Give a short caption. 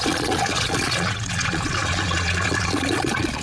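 American Standard Tulip 1.6-gallon toilet flushing, water swirling and rushing down the bowl.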